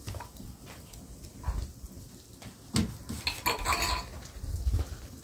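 Metal cup and bowl being handled, giving scattered clinks and knocks, with a busier clatter about three to four seconds in.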